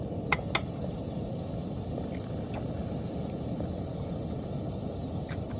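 Steady low background noise with two sharp clicks about half a second in, and a few fainter ticks after.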